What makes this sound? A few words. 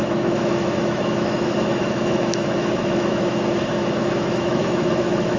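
motor hum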